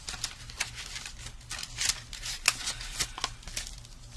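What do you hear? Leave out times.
Plastic-sleeved die packs and their card backings crinkling and rustling as they are handled and shuffled, with scattered sharp clicks and taps.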